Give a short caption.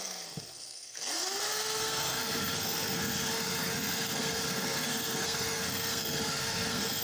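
A hand spray bottle hisses water onto the glass.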